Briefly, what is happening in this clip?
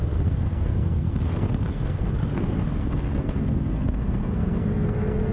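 Sportbike engine and exhaust heard from the rider's seat while riding.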